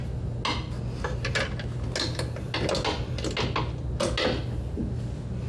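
Light metallic clicks and taps of a steel coil spring being hooked onto a mower's transmission and its bracket. One sharper click at the start, then scattered fainter clicks about every half second to a second, ending a little after four seconds.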